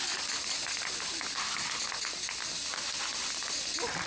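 Irregular footfalls of runners slapping on wet pavement over a steady hiss of water spraying from a garden hose.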